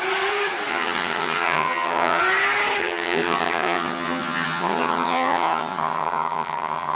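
Rally car at full speed passing close by, engine revving hard, its pitch falling and climbing again twice, over a loud rush of tyre and road noise.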